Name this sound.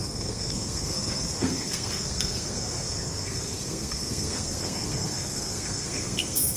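insects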